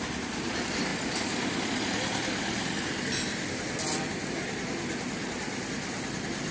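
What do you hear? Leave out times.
Steady outdoor road-traffic noise, with faint voices.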